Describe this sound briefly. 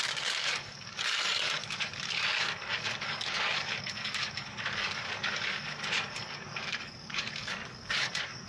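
Plastic window tint film crinkling and rustling in irregular bursts as it is handled and positioned against a truck's side window glass.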